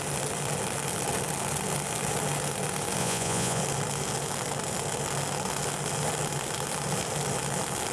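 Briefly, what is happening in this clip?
Flux-cored wire-feed welding arc from an ESAB Rebel 235ic at about 167 amps and 27.5 volts, running steadily while filling a 3/8-inch groove joint.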